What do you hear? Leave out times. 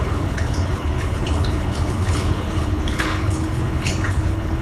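Small dog eating from a small metal bowl: irregular chewing clicks and taps of food against the bowl.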